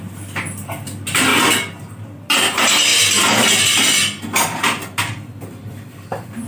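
Kitchen dishes and utensils clattering and clinking as a plastic plate is pulled from a rack of steel utensils. A short clatter comes about a second in, a longer, louder rattle follows about a second later, and a few lighter knocks come near the end.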